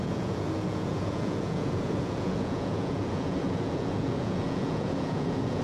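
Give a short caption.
Twin Pratt & Whitney R-1830 radial engines of a C-47 running steadily, heard from inside the cabin with a slight drift in pitch.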